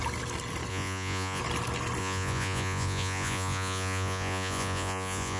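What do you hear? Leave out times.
Aerated live-bait tank running: steady bubbling and trickling water over a low pump hum, with a few brief splashes as a hand moves through the water.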